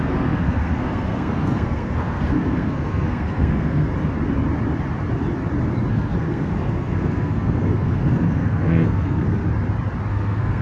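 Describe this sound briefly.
A steady low motor hum that does not change in pitch, with outdoor street noise around it.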